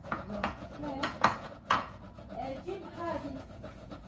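Kitchen dishes and plastic bowls clattering as they are handled: a few sharp clacks and knocks, the loudest about one and a half seconds in.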